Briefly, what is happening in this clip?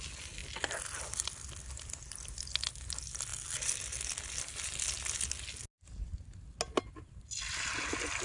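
Sausage and egg batter frying in a non-stick pan over a wood fire: a steady sizzle with scattered crackles and clicks, broken by two short gaps.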